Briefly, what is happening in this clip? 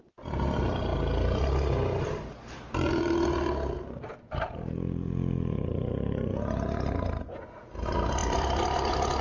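Tiger roaring and growling.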